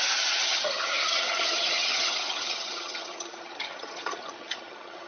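Hot butter tempering in a pressure cooker sizzling loudly as boiled chickpeas and their cooking water are poured in. The hiss is strongest at first and dies down over the next few seconds, with a few light clicks near the end.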